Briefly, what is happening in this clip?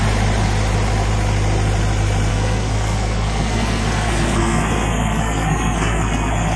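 Yanmar VIO80 excavator's four-cylinder diesel engine running under hydraulic load while the machine is worked.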